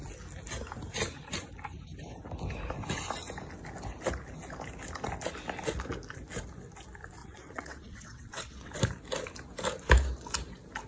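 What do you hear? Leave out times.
A husky eating tuna out of a small open tin: a steady run of quiet wet licking and chewing clicks as her tongue works the fish out of the can.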